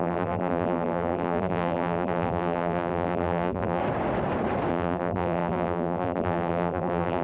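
Strong wind blowing across the microphone: a loud, steady rushing and buffeting with no let-up.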